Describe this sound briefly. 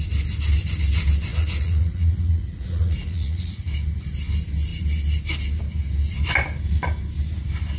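Hands rubbing and handling finished mulberry-wood spoons: skin rubbing over the wood, with light wooden clicks as the spoons are moved.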